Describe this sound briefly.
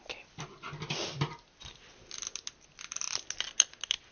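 Hair-cutting scissors snipping close to the microphone.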